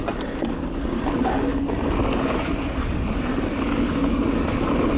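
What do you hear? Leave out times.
Mountain bike ridden along dirt singletrack: a steady rush of tyres rolling over sand and roots, with sharp knocks and rattles of the bike over bumps.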